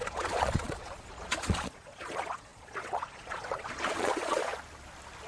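Shallow river water lapping and splashing against a rocky shore, with wind rumble on the microphone and a couple of knocks. About two seconds in it switches abruptly to irregular underwater bubbling and rushing water.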